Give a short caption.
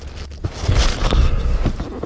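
Water splashing and sloshing against the side of a plastic kayak as a small largemouth bass is lowered from the hand into the pond and released, in irregular bursts with a few sharp knocks.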